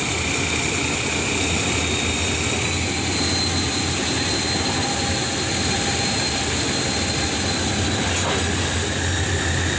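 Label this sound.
diesel locomotive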